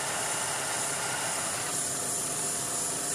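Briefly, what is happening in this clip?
Pillar drill running with a twist drill cutting into a small metal part.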